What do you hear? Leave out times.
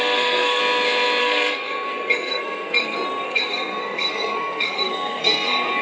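Lionel O-gauge GP35 model diesel locomotives running under power, their onboard sound system playing a steady diesel engine drone.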